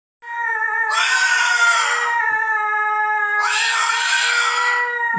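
Moluccan cockatoo calling in one long, steady, held tone that starts about half a second in, twice turning harsher and screechier, then wobbling and dipping in pitch near the end.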